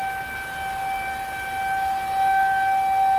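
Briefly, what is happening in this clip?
Federal Signal 2001-SRN civil defense siren sounding a steady alert tone, heard from a distance.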